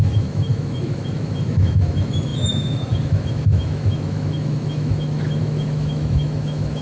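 Outdoor ambience with a steady low electrical-sounding hum and a faint, evenly spaced high ticking, broken by a few dull knocks near the start and about three and a half seconds in.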